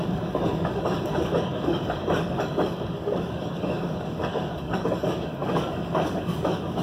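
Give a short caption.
Freight train of covered hopper cars rolling past a grade crossing: a steady rumble of steel wheels on rail with a continuous clatter of clicks, heard from inside a car.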